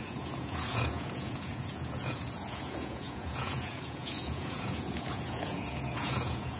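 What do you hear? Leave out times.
Hands kneading soft, sticky flour-and-yogurt dough in a glass bowl: repeated irregular wet squelching and squishing as the dough is pressed and folded.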